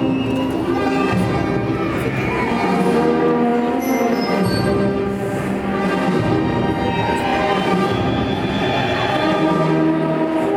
Antigua Guatemala, Guatemala - Maria procession